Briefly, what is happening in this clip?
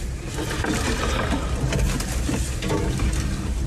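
Jeep crawling slowly along a wooded dirt trail.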